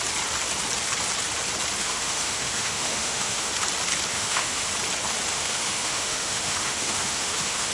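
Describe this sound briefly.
Steady hiss of falling water, even and unbroken, with faint scattered ticks in it.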